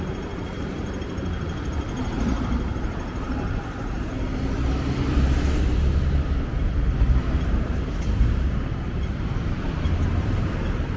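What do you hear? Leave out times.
City street traffic.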